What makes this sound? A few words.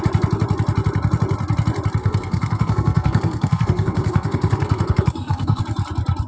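vehicle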